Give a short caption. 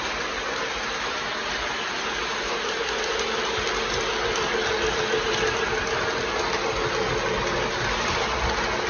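Lionel Legacy Southern 4501 Mikado O-gauge model steam locomotive running along the track with its train, its onboard sound system giving a steady steam hiss over the running of the wheels and motor. A steady hum sits under the hiss, and the sound grows louder as the locomotive comes close.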